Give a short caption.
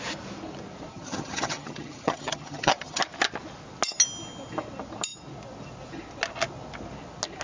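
Hand tools working on the truck.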